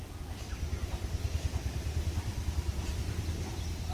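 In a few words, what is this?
train horn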